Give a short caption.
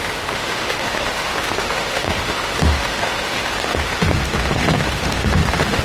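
Steady summer rain falling in a forest, with many separate drops striking close by as sharp ticks and occasional low thuds.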